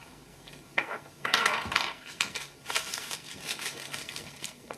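Hands handling a clear plastic wrapper: a sharp click about a second in, then irregular crinkling and crackling of the plastic.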